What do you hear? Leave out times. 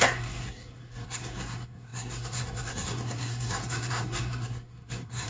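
Hands wiping and rubbing to get oil and grease off a part under a snowmobile chassis, a quiet scratchy rubbing that comes and goes.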